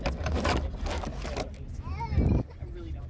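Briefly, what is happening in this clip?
Steady low rumble of a moving car heard from inside the cabin, with rustles, knocks and scrapes from the phone being handled.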